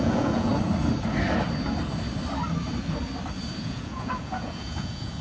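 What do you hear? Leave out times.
NSWGR 32-class steam locomotive 3265 running past, its low rumble building as it comes close and fading as it moves away.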